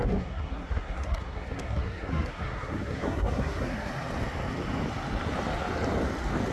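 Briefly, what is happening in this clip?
Wind rumbling on the microphone, an uneven low rumble.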